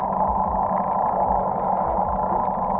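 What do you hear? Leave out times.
A boat engine running steadily, heard underwater.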